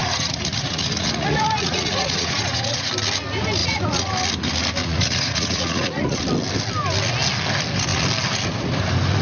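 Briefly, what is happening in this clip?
Demolition derby trucks' engines running and revving as the trucks manoeuvre in the dirt arena, with voices over them.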